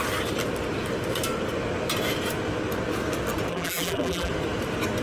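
A metal spatula stirring crabs in sauce in a steel wok, scraping and knocking against the pan a few times, the clearest knocks about one and a half and three and a half seconds in, over a steady hiss.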